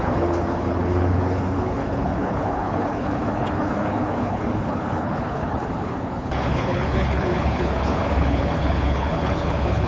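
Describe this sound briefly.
Outdoor car-gathering ambience: indistinct voices in the background over a steady low rumble of vehicles.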